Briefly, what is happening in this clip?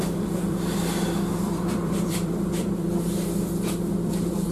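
Bus engine idling while the bus stands still, a steady low hum with a few irregular sharp clicks and rattles on top.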